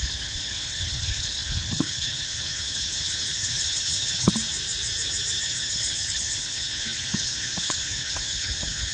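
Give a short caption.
Cicadas droning in a steady, high-pitched chorus, with a fast pulsing shimmer in the highest notes.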